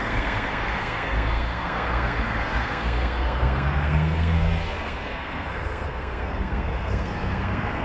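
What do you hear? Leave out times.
Steady city road traffic, cars and heavier vehicles passing.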